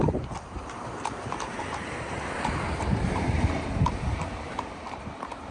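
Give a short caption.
Horses' hooves clip-clopping at a walk on a dirt track, a steady run of hoof strikes.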